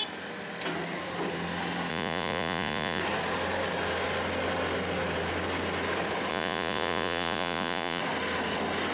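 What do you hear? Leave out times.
Bobcat S550 skid steer loader's 66-horsepower four-cylinder turbo diesel running steadily as the loader is driven around.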